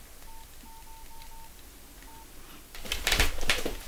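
Nokia 6234 keypad tones as its keys are pressed: six short beeps of one pitch, five in quick succession and one after a short pause. Near the end comes a louder burst of rustling noise.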